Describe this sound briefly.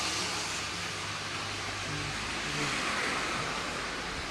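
A steady low hum with an even hiss over it, and a few short faint tonal blips.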